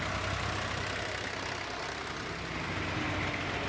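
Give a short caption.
Vintage tractors driving uphill past one after another, their engines running throughout.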